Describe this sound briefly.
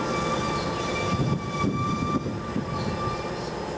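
Plasser & Theurer 08-4x4/4S-RT switch and crossing tamper running slowly in along the track under diesel power.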